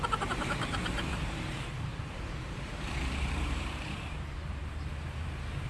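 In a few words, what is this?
traffic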